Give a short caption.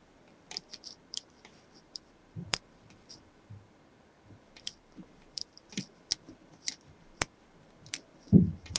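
Small metal magnetic balls clicking as they snap onto one another one at a time, with two longer spells of quick, dense rattling clicks.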